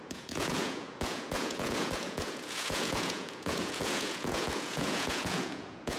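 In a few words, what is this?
fireworks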